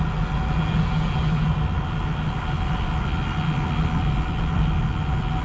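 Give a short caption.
Wind buffeting an action camera's microphone on a moving bicycle, with tyre noise from the road: a steady, loud low rumble with a faint, even hum over it.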